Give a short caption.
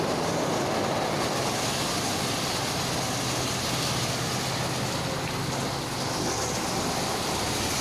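Automatic soft-touch car wash running: spinning foam brushes scrubbing a car under water spray, a loud steady rushing over the low hum of the wash machinery.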